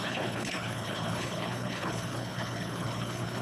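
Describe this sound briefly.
JCB backhoe loader's diesel engine running steadily under load while the backhoe digs and dumps soil and rock, with scattered sharp knocks.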